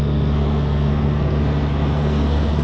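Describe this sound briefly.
Peterbilt 362 cabover semi truck's diesel engine running steadily at highway speed with road noise, a low even drone.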